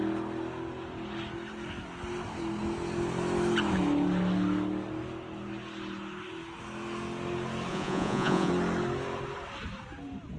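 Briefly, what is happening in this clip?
Ford Mustang spinning donuts: the engine is held at high revs with the rear tyres spinning and screeching on the pavement.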